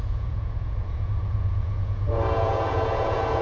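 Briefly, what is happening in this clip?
Diesel locomotive air horn of an approaching Norfolk Southern AC44C6M, heard from a distance.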